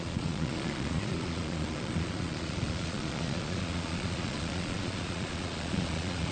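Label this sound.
ocean surf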